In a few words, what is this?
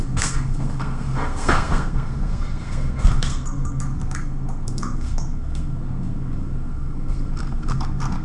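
computer keyboard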